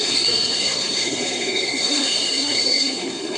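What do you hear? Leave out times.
Electric locomotives EF510-21 and EF67-105 rolling slowly through the yard, their steel wheels squealing on the rails with several steady high ringing tones over a rolling rumble.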